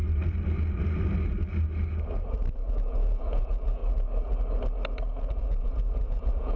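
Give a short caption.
Wind rushing over a handlebar-mounted camera's microphone on a moving road bike, a loud, steady low rumble mixed with tyre noise on asphalt.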